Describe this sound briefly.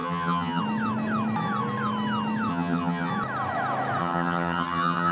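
Several police car sirens sounding at once.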